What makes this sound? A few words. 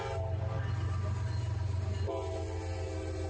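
freight train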